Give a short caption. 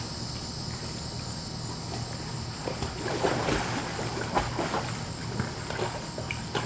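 A steady high chirring of insects, with scattered short scuffles, rustles and soft mouthing noises from two dogs play-wrestling in the grass.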